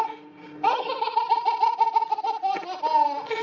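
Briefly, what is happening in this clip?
Baby girl laughing hysterically in rapid, high-pitched pulses.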